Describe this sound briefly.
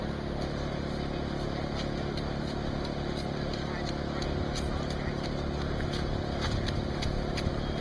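A steady low hum from a running machine.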